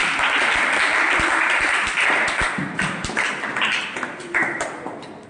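Audience applauding, with many sharp claps, gradually dying away over about five seconds.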